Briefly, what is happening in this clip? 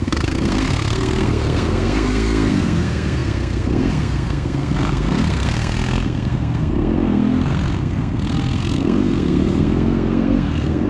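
A 2017 Yamaha YZ250FX single-cylinder four-stroke dirt bike engine running on the move, its pitch rising and falling again and again as the throttle is opened and closed over the trail.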